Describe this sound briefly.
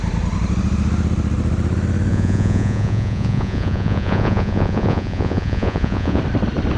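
Honda Africa Twin CRF1000L's parallel-twin engine running under way, its pitch rising and falling with road speed, with wind noise on the microphone.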